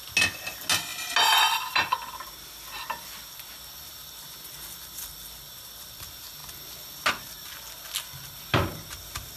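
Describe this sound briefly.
Kitchen handling sounds.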